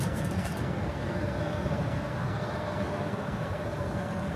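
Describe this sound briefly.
Steady low rumble of road traffic in the open air.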